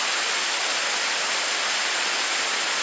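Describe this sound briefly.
A 75-ton-class kerosene–liquid-oxygen rocket engine firing steadily on a test stand, heard as a loud, even hiss with no low rumble.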